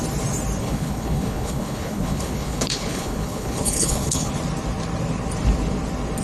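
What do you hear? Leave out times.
A few short, light clicks and taps of a plastic ruler and pen being handled against a paper chart as a ray is drawn, over a faint steady hum.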